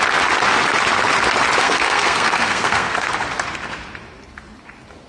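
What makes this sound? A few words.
audience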